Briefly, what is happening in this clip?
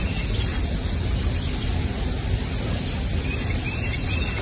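A few short animal calls over a steady noisy background.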